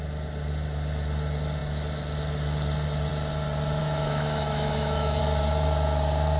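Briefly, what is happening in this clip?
Perkins three-cylinder 1.1 L diesel of a mini tracked skid steer loader running steadily as the machine is driven.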